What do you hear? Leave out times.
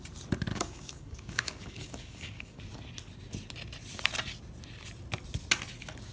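Plastic gem stickers being peeled off their backing sheet and pressed onto cardboard.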